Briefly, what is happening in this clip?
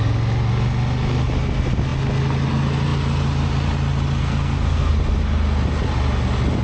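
Honda Transalp 750's parallel-twin engine running under way, recorded on the motorcycle itself.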